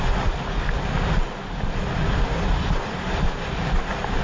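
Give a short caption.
Sea-Doo personal watercraft running across open sea, with heavy wind buffeting the microphone and water rushing under the hull.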